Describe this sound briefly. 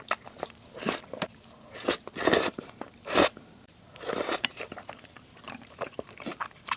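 Close-miked eating sounds: chewing and slurping spicy noodles and cheese-topped rice cakes, in a quick irregular run of short smacks and slurps.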